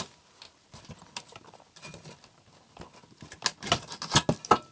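Scattered clicks and knocks of a plastic power connector and wiring being worked loose inside a computer's sheet-metal chassis, with a quicker, louder run of knocks near the end.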